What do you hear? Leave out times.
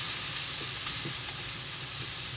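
Shredded cabbage sizzling as it stir-fries in a frying pan, with a spatula stirring and lightly tapping against the pan.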